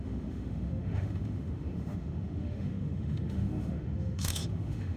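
A single camera shutter click about four seconds in, over a steady low street rumble.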